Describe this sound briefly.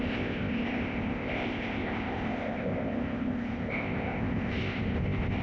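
Ice hockey being played: a steady rumble of skates on the ice under a low, constant rink hum, with a few sharp knocks of sticks and puck.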